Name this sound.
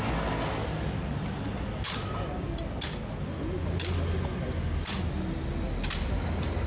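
footsteps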